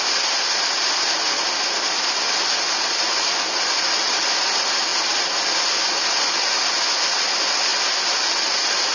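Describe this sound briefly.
Steady rushing noise of a car driving at speed: tyre and wind noise, an even hiss that stays the same throughout.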